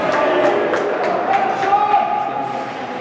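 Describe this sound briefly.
Ice hockey game heard in an echoing indoor rink: spectators' and players' voices calling out, mixed with sharp clacks and bangs of sticks and puck striking the ice and boards.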